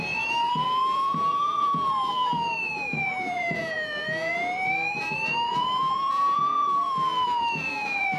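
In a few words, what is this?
siren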